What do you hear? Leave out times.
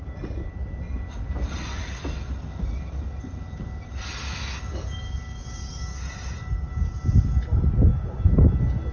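Metra bilevel commuter train rolling into the platform and braking to a stop, its wheels and brakes squealing.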